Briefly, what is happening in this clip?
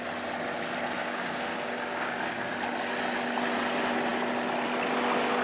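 A boat's engine running at a steady speed, a constant drone, with water washing along the hull.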